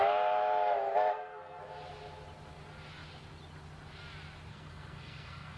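Victorian Railways K-class steam locomotive's whistle sounding for departure: one blast of several tones together, a brief break, then a short final toot, ending about a second in. Afterwards the low, steady rumble of the locomotive working steam as the train gets under way.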